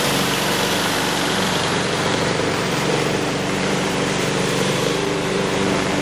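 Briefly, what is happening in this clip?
Brill Hattrick petrol lawn mower's Briggs & Stratton Quantum single-cylinder four-stroke engine running at a steady speed while the mower is pushed across the lawn, cutting grass.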